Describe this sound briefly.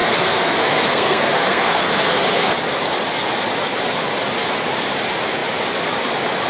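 Water rushing over rock slabs in shallow cascades and rapids: a steady, even rush of white water.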